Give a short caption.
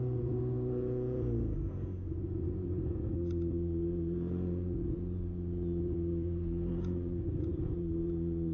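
Ferrari 488 Spider's 3.9-litre twin-turbo V8 running through a Capristo straight-pipe exhaust with muffler and catalytic converters deleted, cruising at low speed with a deep, steady drone.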